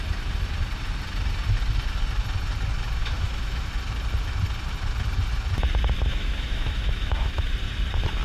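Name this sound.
horn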